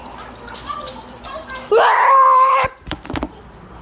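A child's high-pitched scream of about a second, rising at the start and then held on one note. A few sharp knocks follow right after.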